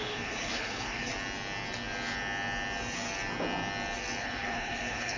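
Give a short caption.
Electric hair clipper running steadily as it cuts hair, a constant buzzing hum with a few faint ticks.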